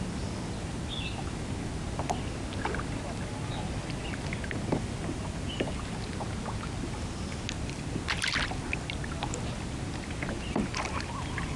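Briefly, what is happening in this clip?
Kayak moving across a lake: paddle dipping and splashing in the water over a steady hiss of wind and water, with scattered sharp knocks and splashes.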